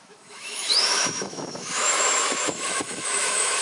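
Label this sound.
ducted fan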